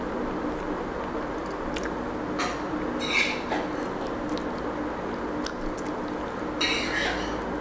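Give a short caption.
Close-up eating sounds of rice with chicken curry: about four short noisy bursts and a few light clicks over a steady background hiss and hum.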